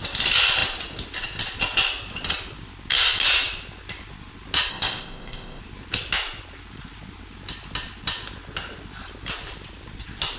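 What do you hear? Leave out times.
Chrome rail and its clear plastic dish being handled and fitted into a wall bracket: scattered clicks, taps and short scrapes of metal and plastic, coming in small clusters with pauses between.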